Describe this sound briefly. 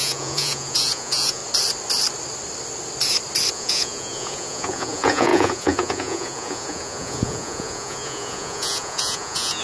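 Crickets chirping in quick, regular pulses, in runs broken by short pauses, over a steady high-pitched insect trill.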